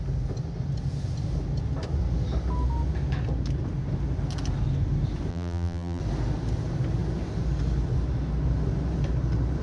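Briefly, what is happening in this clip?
Car on the road: a steady low rumble of engine and tyres, with a few faint clicks.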